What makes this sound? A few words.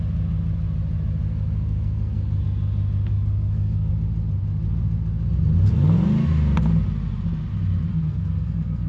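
pickup truck engine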